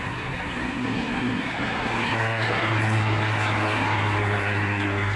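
A motor vehicle driving past, its engine hum and rushing noise growing louder about halfway through and fading near the end.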